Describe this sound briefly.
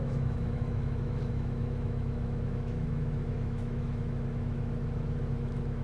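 Wright New Routemaster hybrid bus heard from inside the cabin while running on its diesel engine alone.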